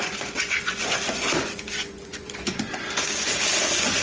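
Plastic foam packaging wrap being handled and pulled off a metal espresso machine: light rustles and small clicks, a single sharp tap about one and a half seconds in, then steady crinkling of the wrap near the end.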